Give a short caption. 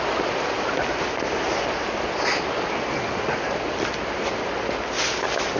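Steady wash of sea surf breaking on a rocky shore, with scattered footsteps and scrapes on rock.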